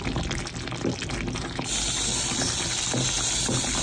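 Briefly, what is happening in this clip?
Thick coconut-milk stew bubbling in a pan, with irregular soft pops and blips.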